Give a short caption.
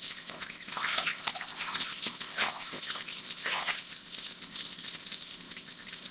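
Water from a garden hose trickling steadily into a plastic basin.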